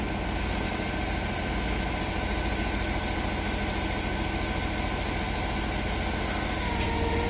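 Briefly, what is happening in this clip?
Jungheinrich DFG670 diesel forklift engine running steadily at low revs.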